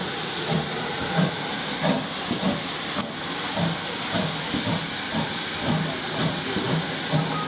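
GWR 5700 Class pannier tank steam locomotive pulling away slowly with its cylinder drain cocks open, giving a steady loud hiss of steam. Soft low beats come roughly every two-thirds of a second under the hiss.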